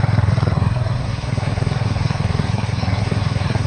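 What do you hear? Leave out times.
Cub Cadet riding lawn tractor engine running steadily as the tractor is driven along.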